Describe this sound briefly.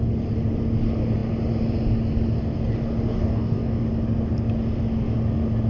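Motorboat engine droning steadily on one low pitch, over wind and surf noise.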